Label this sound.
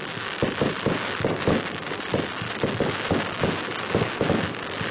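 firework battery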